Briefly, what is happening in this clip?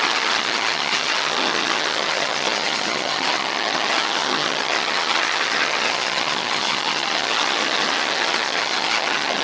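Baltic Sea waves washing onto the beach.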